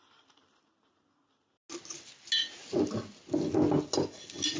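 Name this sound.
mug and spoon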